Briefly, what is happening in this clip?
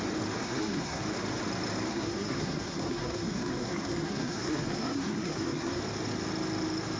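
Amphibious vehicle's engine running steadily while the vehicle moves under its own power across the water, a continuous drone with a high whine above it.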